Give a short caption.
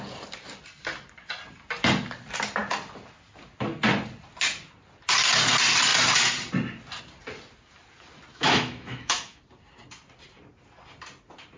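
AK-47 being stripped by hand: irregular metallic clicks, clacks and scrapes as parts are unlatched, slid off and set down on a wooden table.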